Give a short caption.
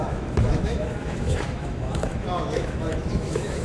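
Cardboard shipping case being handled and opened by hand: flaps and box knocking.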